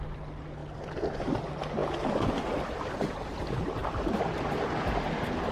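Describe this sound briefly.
Waves washing against jetty rocks.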